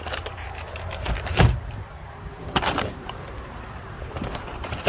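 Handling noise: things being moved and set down, with rustling and scraping between a few sudden knocks and thumps. The loudest thump comes about one and a half seconds in, another near three seconds, and one more near the end.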